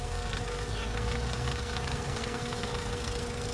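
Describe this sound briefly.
Renault Trafic van's engine running at a slow crawl as it rolls forward, a steady low rumble.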